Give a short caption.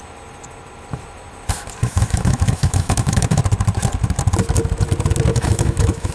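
Loud, dense clattering and knocking with a low rumble, close to the microphone.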